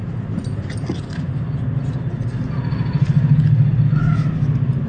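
A low, steady hum that grows louder around the middle and eases off toward the end, with a few faint clicks of cloth being handled.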